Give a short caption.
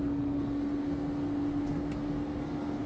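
Inside a car driving slowly in town traffic.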